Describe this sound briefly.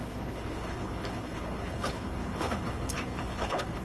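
Scattered metallic clicks and clinks of hands and tools working a valve cover loose from a Ford 4.0L SOHC V6 and lifting it out, over a steady low hum.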